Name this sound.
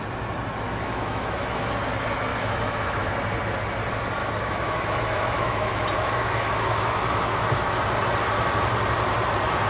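car engine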